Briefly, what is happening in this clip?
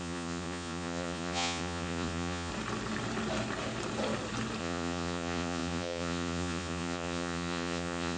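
Seafood noodle broth with glass noodles, shrimp and carrots boiling hard in a pan, a steady bubbling and crackling that grows slightly louder.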